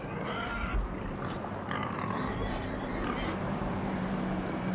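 Pigs grunting and oinking on and off, over a steady background hiss.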